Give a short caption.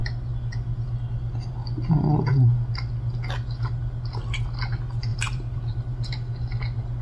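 Close-miked chewing and mouth sounds of a person eating chicken, with many small scattered clicks, over a steady low hum.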